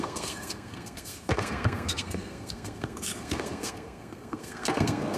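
Tennis racquet strokes in a baseline rally: sharp pops of the ball coming off the strings about every two seconds, some with a quick second knock from the ball bouncing on the court. Near the end, crowd noise swells up as the point ends.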